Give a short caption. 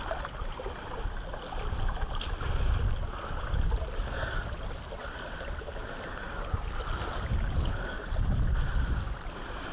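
Water of a small forest stream running and splashing over rocks, with a low rumble and a few sharp knocks and rustles from the mesh net and the person handling it.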